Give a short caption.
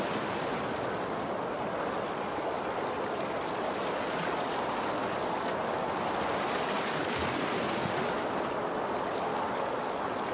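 Sea or lake waves washing in.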